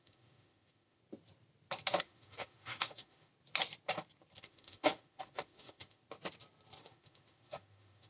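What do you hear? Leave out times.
Handling noise of a Sony Alpha 58 camera body being picked up and turned over on a wooden desk.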